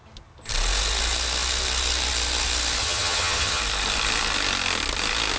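Cordless impact wrench hammering steadily for about five seconds, starting about half a second in and stopping suddenly, as it drives down the nut of the band clamp on the turbo's compressor elbow.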